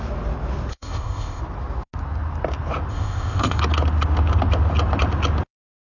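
Cleaning tools working on the plastic centre-console trim: a towel wiping, then a thin tool picking and scraping along the seam between the cup holders in a quick run of small scratches and clicks, over a steady low rumble. The sound drops out briefly twice and cuts off abruptly near the end.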